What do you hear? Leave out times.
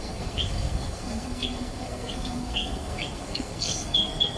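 Wild birds chirping and calling, with several quick runs of short repeated notes, over a steady low rumble.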